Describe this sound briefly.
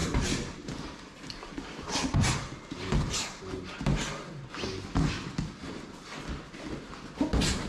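Punches from padded boxing gloves landing during sparring: irregular sharp smacks, often several in quick succession, on gloves and body.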